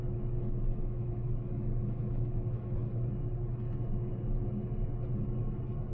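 Farm machine's diesel engine running at a steady speed, a constant drone with a low hum that does not change.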